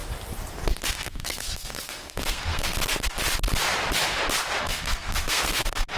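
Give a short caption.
A bundle of Korsar firecrackers with small ball crackers set off together.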